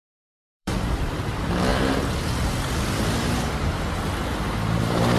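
About a second of silence, then street traffic cuts in: motor vehicle engines running close by, one engine's note growing louder near the end.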